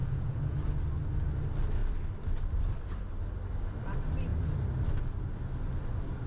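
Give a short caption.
Inside the upper deck of a moving London double-decker bus, a diesel-electric hybrid: a steady low drive drone that rises and falls in pitch a few times as the bus speeds up and slows.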